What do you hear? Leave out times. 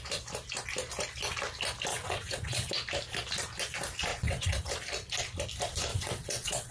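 Opossum lapping water from a plastic bowl.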